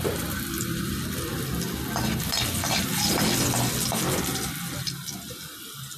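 Chopped garlic sizzling in hot oil in a metal wok as it is stirred and scraped, with scattered clicks and one sharp clack about two and a half seconds in. The sizzle dies down over the last couple of seconds.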